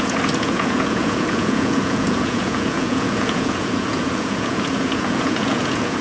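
Heavy rain falling steadily, a dense even hiss with many individual drops ticking close by.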